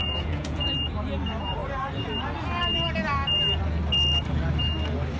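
A vehicle's reversing alarm beeping at an even, steady pace, about three short high beeps every two seconds, over the low hum of a running engine.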